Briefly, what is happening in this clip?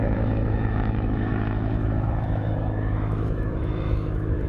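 Small propeller aircraft flying low overhead.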